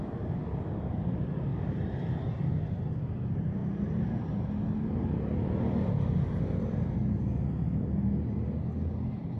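City street traffic: motorbikes and cars driving past, a steady hum of engines and tyres. It swells as a motorbike passes close about five to six seconds in.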